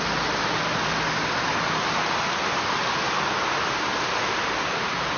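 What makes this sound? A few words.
background noise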